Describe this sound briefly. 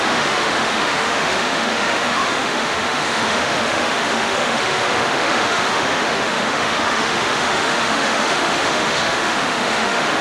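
Steady rushing noise of beach surf and wind, even and unbroken throughout.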